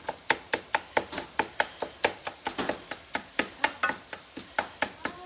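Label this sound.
meat chopper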